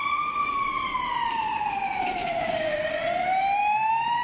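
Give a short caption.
Police car siren in slow wail mode.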